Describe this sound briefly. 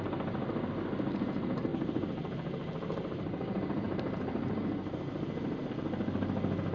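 Kamov Ka-32A11BC coaxial-rotor helicopter running, its twin turboshaft engines and rotors making a dense, steady rapid beat that swells a little in level now and then.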